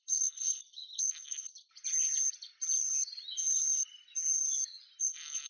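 A series of high-pitched chirping calls, seven in a row, each about half a second long and coming a little faster than one a second, with silence between them.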